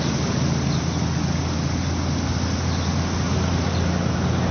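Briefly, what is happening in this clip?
Heavy diesel truck-and-trailer units driving past on a highway, their engines running with a low drone and tyre noise swelling and fading as each truck passes.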